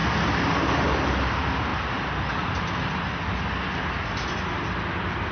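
Steady background rumble of distant traffic, with no train or crossing bell standing out.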